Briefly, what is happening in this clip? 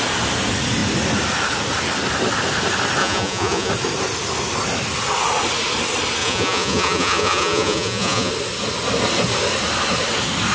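High-pressure washer jet blasting caked mud off a tractor's rear wheel rim and tyre: a loud, steady hiss of spraying water.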